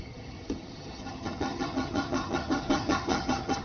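A small fries-shaped novelty eraser rubbed quickly back and forth over pencil lines on paper. It starts about a second in, at about six strokes a second, and grows a little louder as it goes.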